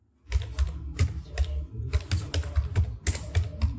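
Computer keyboard typing: a quick run of keystrokes starting about half a second in, as a folder name is typed.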